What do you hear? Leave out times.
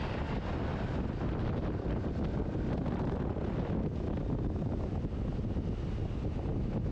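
Wind rushing over the microphone of a moving motorcycle, a loud steady roar throughout.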